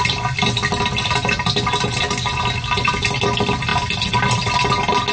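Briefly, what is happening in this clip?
Bathwater slowly draining out of the tub, a steady trickle of running water.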